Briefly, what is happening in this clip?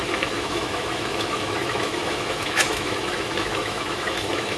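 Lamb stew boiling in an open pot with a steady bubbling, plus a couple of light knocks of kitchen utensils being set down and picked up.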